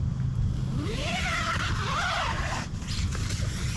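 Nylon tent fabric and gear rustling as someone reaches into a backpacking tent: a rustle of about two seconds, starting about a second in, with a rising and falling note through it.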